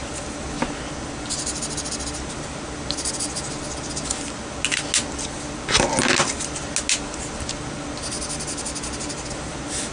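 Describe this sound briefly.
Permanent marker tips scratching over a glossy plastic sheet in short colouring strokes, with sharp clicks and knocks as pens are picked up, capped and set down.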